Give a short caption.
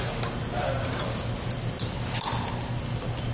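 Four light glass clinks from a glass pipette knocking against the neck of an amber glass bottle.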